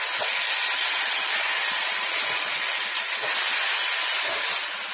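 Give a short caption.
Vegetables and bean curd sizzling steadily in a hot wok over a gas flame, with a metal spatula stirring and scraping through them and an occasional sharp knock against the pan.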